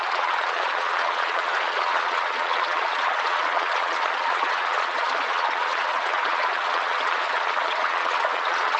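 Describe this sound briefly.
Small rocky forest stream running over stones in a shallow cascade, a steady rush of water with no breaks.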